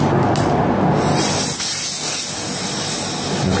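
A high-pitched hiss of rushing air through a dental tip held at the tooth's open access cavity. It starts about a second in and cuts off just before the end.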